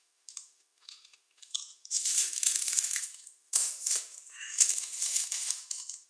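Paper food wrapper crinkling and rustling as it is handled, in two long stretches starting about two seconds in.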